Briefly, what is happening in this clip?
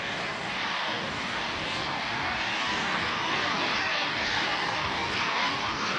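Jet engines of a Boeing 737 airliner flying low on final approach with its gear down: a steady rushing noise with a thin, high whine held over it.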